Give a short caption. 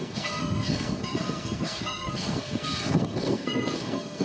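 Canadian National 89's Pennsylvania Railroad three-chime steam whistle sounds a chord of several notes in the grade-crossing pattern: long, long, short, long.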